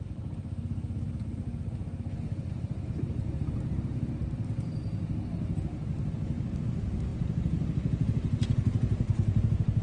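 Motorcycle engine running with a fast, even low pulsing, growing louder in the second half.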